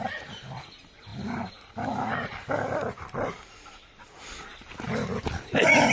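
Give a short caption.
Two dogs, a German Shepherd and a black dog, play-fighting.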